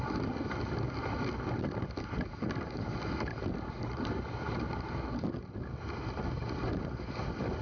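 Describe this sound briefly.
Dog sled running along a snowy trail: the runners hiss and scrape over the snow, with scattered knocks and bumps from the sled and wind on the microphone.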